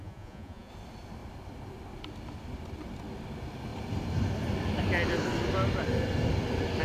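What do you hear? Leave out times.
A Virgin Trains Class 390 Pendolino electric train running into the platform.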